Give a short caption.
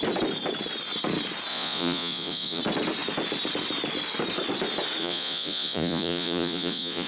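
Fireworks finale barrage at close range: a continuous chorus of overlapping high, shrill whistles over dense, rapid crackling and bangs, with no let-up.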